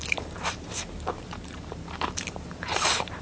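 Close-miked eating of soft, partly melted chocolate cake: wet chewing with a run of small mouth clicks and lip smacks, then a louder, wetter bite near the end.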